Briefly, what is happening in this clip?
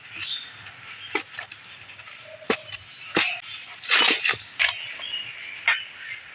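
Sharp knocks of metal on coconut.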